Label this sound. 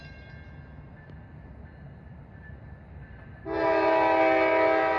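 train horn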